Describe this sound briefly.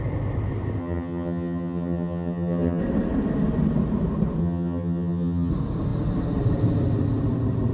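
Space sonification of Neptune: the planet's radio emissions, recorded by a spacecraft and converted into sound.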